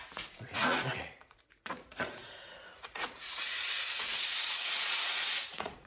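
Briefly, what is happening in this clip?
A rubber glove being blown up by mouth.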